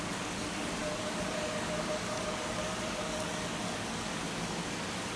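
Steady rushing background noise of a large indoor arena, like ventilation or air handling, with no distinct events. A faint thin steady tone comes in about half a second in and lasts a couple of seconds.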